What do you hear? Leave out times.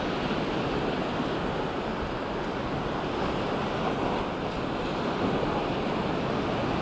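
Small sea waves breaking and washing up a sandy shore: a steady surf hiss, with wind on the microphone.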